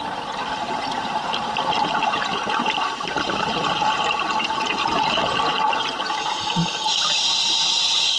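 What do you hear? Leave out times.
A diver breathing through a scuba regulator underwater.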